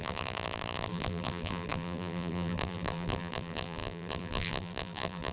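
A blade chopping wood with a rapid series of sharp strikes. There is a very fast flurry of about ten a second near the start, then steadier strikes about four or five a second.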